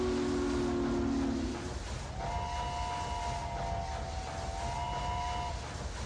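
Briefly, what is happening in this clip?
Steam-train sounds.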